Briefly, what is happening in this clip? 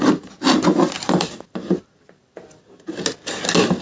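Irregular clicks, knocks and scrapes of hard plastic as a portable speaker's amplifier panel is handled and fitted back into its plastic cabinet.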